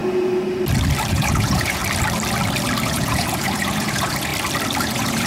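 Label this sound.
outdoor ambience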